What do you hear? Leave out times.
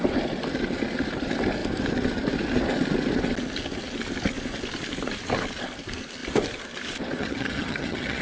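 Riding noise from a mountain bike on a trail: a steady rumble of wind buffeting the action camera's microphone and tyres running over the ground.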